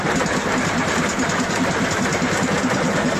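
Diesel engine of a narrow-gauge locomotive idling, heard close beside its engine-compartment grilles, with a steady, even beat of about four to five pulses a second.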